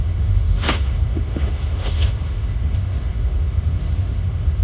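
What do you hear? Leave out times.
Insects chirping.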